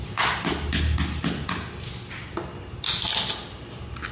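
An egg tapped sharply about six times in quick succession against the rim of a plastic mixing bowl to crack its shell, followed about three seconds in by a short crackle as the shell breaks.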